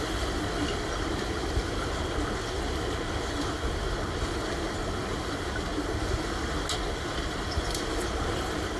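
Steady low rumble and water noise of a swimming pool heard underwater, with a few faint clicks in the second half.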